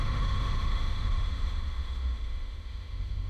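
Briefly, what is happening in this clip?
2017 Dodge Charger R/T's 5.7-litre Hemi V8 on its stock factory exhaust, revving hard while the rear tyre spins in a burnout.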